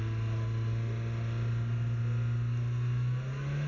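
Peugeot 306's 1.8-litre LFZ four-cylinder petrol engine running at a held fast idle of about 3,000 rpm. About three and a half seconds in, the revs rise quickly to around 4,500 rpm and hold there.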